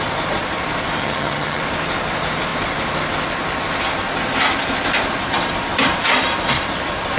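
Heavy diesel engine idling steadily, with several sharp knocks or clanks in the last three seconds.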